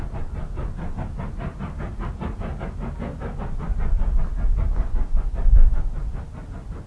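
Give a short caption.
Denver & Rio Grande Western K-36 narrow-gauge steam locomotive working, its exhaust beating in a fast, even chuff with steam hiss and rail noise.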